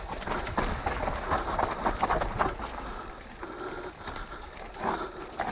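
Intense Tazer MX electric mountain bike rattling over dirt, roots and rocks on a descent: tyre noise on the trail with many short knocks and clatters from the bike as it hits bumps.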